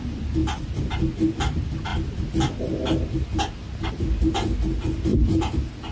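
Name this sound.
clock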